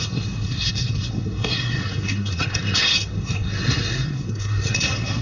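Small metal mower-blade parts, the blade bolt and its spacers, clinking and scraping lightly as they are handled by hand at the deck spindle, with a few sharper clinks. A steady low hum runs underneath.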